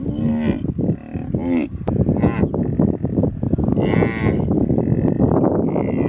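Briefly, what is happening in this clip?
A baby hippo bawling in distress.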